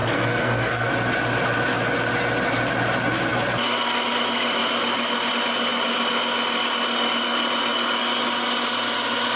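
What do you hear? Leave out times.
Ryobi 9-inch band saw running steadily as a board is fed through its blade.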